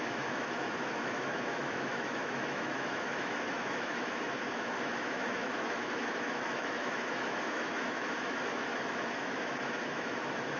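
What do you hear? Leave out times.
Torrential thunderstorm downpour driven by high wind: a steady, dense rushing noise of heavy rain that holds constant throughout.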